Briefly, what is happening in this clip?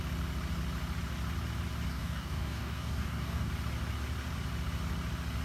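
Engine running steadily at idle with a constant low hum, the motor of the power sprayer pumping termite treatment through the hose.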